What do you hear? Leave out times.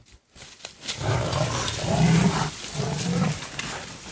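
Leopard growling.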